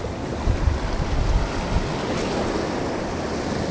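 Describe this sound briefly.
Ocean surf washing over lava rocks, a steady rush of water with wind buffeting the microphone.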